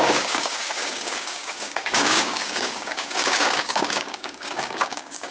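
A small cardboard Jolly Rancher Gummies candy box being handled and torn open by hand: crackling and crinkling of cardboard and packaging, louder in a few spells.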